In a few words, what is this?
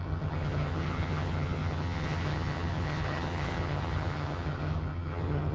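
variometer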